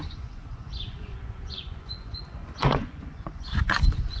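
A sharp knock nearly three seconds in and a few softer knocks near the end, over a low rumble with faint bird chirps.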